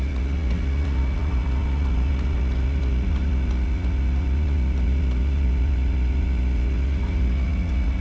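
A steady low mechanical hum with a deep drone, unchanging in pitch and level.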